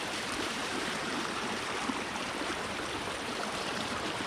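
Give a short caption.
Muddy rainwater runoff rushing down a shallow dirt drainage ditch.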